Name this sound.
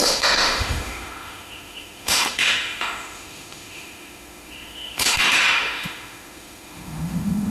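slingshot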